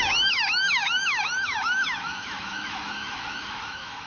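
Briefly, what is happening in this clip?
Ambulance siren.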